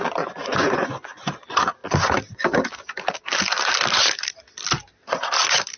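Cardboard Panini Prizm hobby box being torn open by hand, then its foil-wrapped card packs pulled out and stacked: a run of irregular tearing, rustling and crinkling rasps.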